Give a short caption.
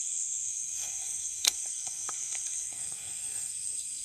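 Steady, high-pitched chorus of insects.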